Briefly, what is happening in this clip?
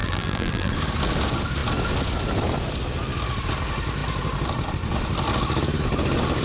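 Kawasaki Versys 650's parallel-twin engine running steadily as the motorcycle rides over a rough dirt trail, with scattered knocks from the bike over bumps.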